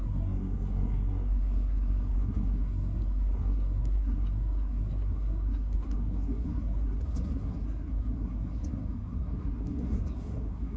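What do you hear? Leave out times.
Truck cab at highway speed: steady engine and road drone.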